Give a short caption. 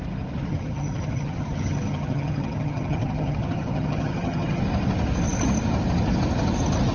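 Class 31 diesel-electric locomotive 31430 Sister Dora, its English Electric V12 engine running, passing at close range with its coaches.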